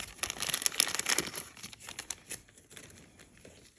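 Jewelry packaging crinkling as it is handled, a dense crackle for about two and a half seconds that then thins to a few light clicks.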